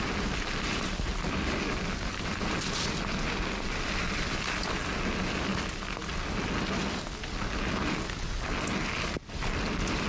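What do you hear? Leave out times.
Mountain bike riding fast down a wet dirt trail, heard from a rider-mounted action camera: a steady rush of wind on the microphone, mixed with tyres crunching and spraying over wet dirt and the bike rattling over bumps.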